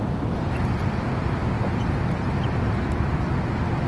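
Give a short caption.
Steady outdoor background noise with a low rumble, and a few faint, brief high ticks scattered through it.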